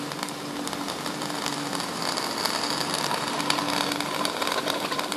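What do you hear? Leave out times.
Homemade tin-can pop-pop boat running, its candle-heated boiler and copper tubes making a fast, steady putt-putt ticking.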